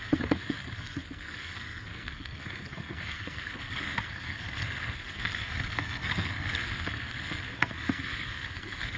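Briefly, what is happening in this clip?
Wind and rushing water around a Beneteau 40.7 yacht beating into rough seas, with spray breaking over the cockpit.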